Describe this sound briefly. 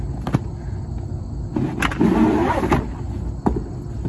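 Flat fire supply hose being pulled off its roll and flopped onto asphalt: a few sharp knocks and clicks, and scuffing swishes of the hose jacket sliding over the pavement.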